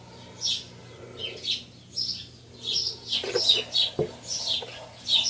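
Small birds chirping: short, high chirps repeated every second or so, with a light knock about four seconds in.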